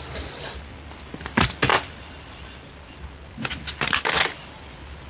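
Paper being handled: brief crinkles and rustles of a paper squishy, two close together about one and a half seconds in and a louder cluster about three and a half seconds in.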